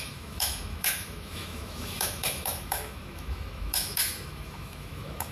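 Sharp, irregular clicks from a CJB119 siren control box being handled: fingers working its knob and switches and knocking its case, about nine clicks with a few faint ticks near the end. The siren itself is not sounding.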